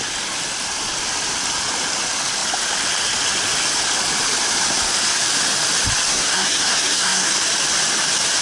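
Water spilling over a small stone weir and running down into a shallow stream: a steady rushing that grows a little louder, then cuts out briefly near the end.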